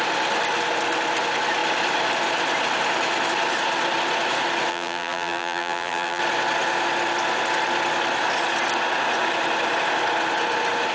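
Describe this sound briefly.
MAZ snowplow truck's diesel engine running steadily under way, heard from inside the cab as a constant drone with steady mechanical whine and road noise.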